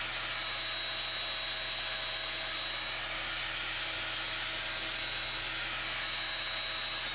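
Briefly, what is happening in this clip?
Wood router on a homemade floating-router lathe copier running at speed and cutting a rough, wet green spruce 4x4 as it turns: a steady high whine over cutting noise.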